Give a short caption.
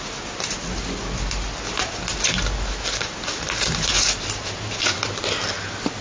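A small folded slip of notebook paper being unfolded by hand: faint, scattered paper crinkles and rustles.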